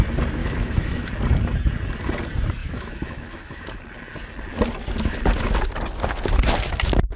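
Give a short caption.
Mountain bike ridden fast down a rough dirt trail, heard from a bike-mounted action camera: a steady rumble and rattle of tyres and bike over the ground, with wind on the microphone.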